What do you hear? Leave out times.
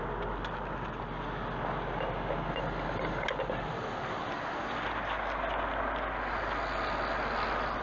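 Scania truck's engine running steadily, as it does while powering the loading crane, with a few sharp clicks and knocks now and then.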